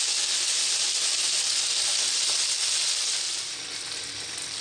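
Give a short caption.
Skewered chicken tikka pieces sizzling as they fry in hot oil in a flat pan.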